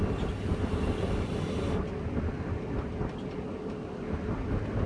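Steady low rumble and hum in a van's cabin. A soft hiss is drawn through a vape for the first two seconds and stops abruptly.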